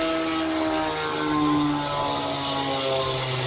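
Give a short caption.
Handheld angle grinder with a cutting disc, running and cutting through a laminated wooden table top.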